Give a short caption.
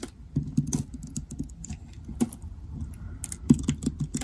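A snap-off utility-knife blade cutting small crumbly chunks off a dry bar of soap: irregular clicking crackles and scrapes, coming in denser, louder clusters a few times.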